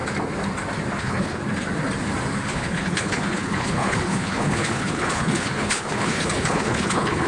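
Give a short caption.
Tooth roller log debarker running with logs tumbling and knocking against its toothed rollers and each other as the bark is stripped off: a dense, continuous clatter of many small knocks over a steady hum.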